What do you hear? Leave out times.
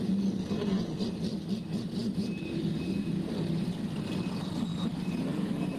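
Limited sportsman speedway cars' engines running at low revs in a steady drone as the cars roll slowly on the dirt.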